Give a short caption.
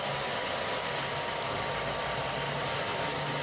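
Hair dryer blowing air through a pipe into a charcoal brake-drum forge: a steady rushing whir with a thin, even whine.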